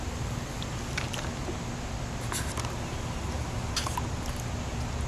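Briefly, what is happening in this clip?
Steady low outdoor rumble with a faint steady hum under it, and a few short, faint splashes of water in a plastic wading pool, scattered through.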